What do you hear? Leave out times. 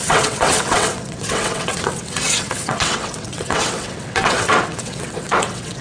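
Wooden spoon stirring thick, bubbling peanut brittle syrup full of peanuts in a metal stockpot, scraping the bottom in irregular strokes over a steady sizzle. The sugar syrup is at about 280–290 °F, being cooked up toward the hard-crack stage and kept stirred so the nuts don't burn on the bottom.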